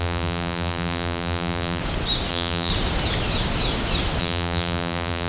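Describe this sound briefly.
Rainforest insects chirping in a steady, evenly spaced pulse over constant hiss.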